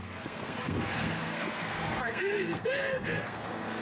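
Wind rushing over the microphone with lake waves washing on the shore, building up over the first second. A brief voice-like sound comes about two and a half seconds in.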